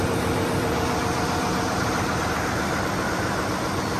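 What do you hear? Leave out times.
Yanmar marine auxiliary diesel generator engine running steadily at constant speed in a ship's engine room, a loud, even mechanical drone.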